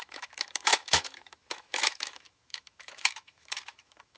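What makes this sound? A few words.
toy blaster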